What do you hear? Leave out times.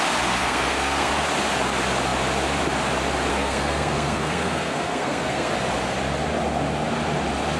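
An off-road 4x4's engine working hard as the vehicle ploughs through deep mud and water, under a steady rush of splashing and sprayed mud.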